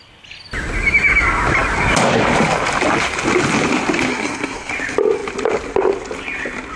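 A chef's knife slicing through a row of five water-filled plastic bottles, the bottle tops and water tumbling and clattering onto a wooden board. It starts suddenly about half a second in, with one sharp crack soon after and a few smaller knocks later, the whole thing drawn out over several seconds.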